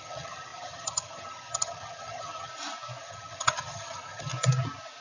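Computer mouse buttons clicking, faint, about four times: each click is a quick double tick of press and release.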